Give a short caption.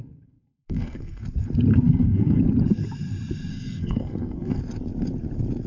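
A scuba diver breathing through a regulator, heard underwater.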